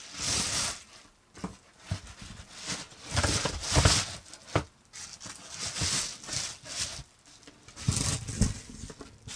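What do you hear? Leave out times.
Plastic bubble wrap rustling and crinkling as hands unpack books from a cardboard box.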